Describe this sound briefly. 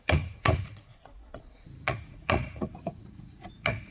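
Steel chisel being driven into a wooden beam with repeated blows to cut a mortise.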